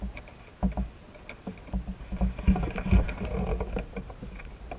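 Handling noise from a handheld action camera carried by a man walking on grass: irregular low thumps and knocks, with rubbing, busiest and loudest between about two and three and a half seconds in.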